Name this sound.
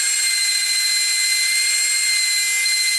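woodworking tools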